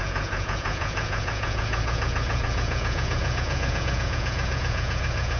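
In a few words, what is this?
diesel engine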